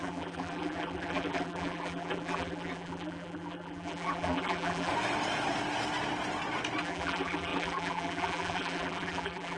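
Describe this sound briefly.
Komatsu PC60-8 hydraulic excavator's 3.2-litre four-cylinder diesel running as the boom, arm and bucket are worked and the upper structure swings.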